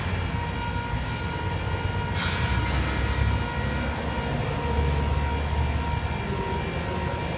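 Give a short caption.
Steady low background rumble of room noise with a faint constant hum.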